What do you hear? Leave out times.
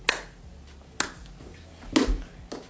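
Lips smacking and popping apart as freshly applied tinted lip balm is pressed in: about five sharp wet smacks.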